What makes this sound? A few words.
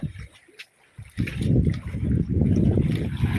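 water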